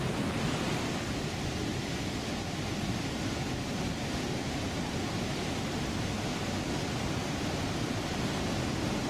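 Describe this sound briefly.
Iguazú Falls: the steady roar of large waterfalls and fast water pouring over the brink.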